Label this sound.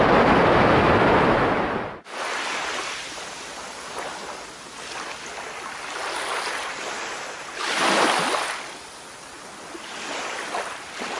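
ocean waves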